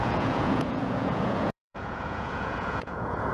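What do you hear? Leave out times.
A British Airways Boeing 787's Rolls-Royce Trent 1000 jet engines passing low overhead on final approach: a heavy rushing roar with a wavering whine that builds, peaks as the jet goes over, and eases away.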